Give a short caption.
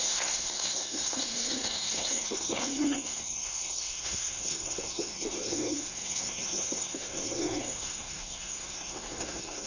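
Pigeons cooing over and over.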